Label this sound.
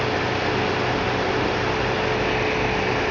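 room noise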